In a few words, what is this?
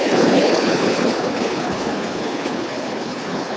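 ocean waves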